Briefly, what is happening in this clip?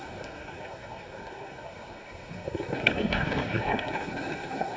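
Scuba diver breathing through a regulator underwater.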